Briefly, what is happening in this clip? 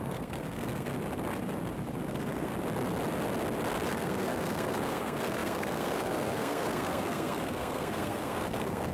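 Steady, loud rush of wind buffeting the microphone over road and traffic noise, recorded from a vehicle moving along a busy road beside heavy trucks.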